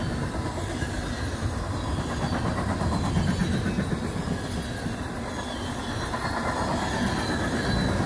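Freight cars of a CSX local train rolling past at close range, the steel wheels clattering steadily on the rails.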